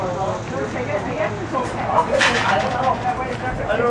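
Indistinct background talk from several people, with a short hiss about halfway through.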